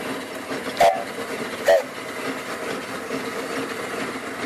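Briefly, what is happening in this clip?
Steam donkey's brass boiler whistle blown by its pull cord.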